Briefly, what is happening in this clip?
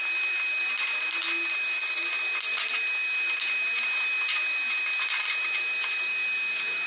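Stick-welding arc with a nickel-iron electrode on cast iron: a steady crackling hiss.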